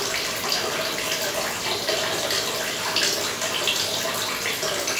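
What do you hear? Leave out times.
Small garden water fountain running, water spilling over stacked dishes into a shallow pool: steady trickling and splashing with many little drips.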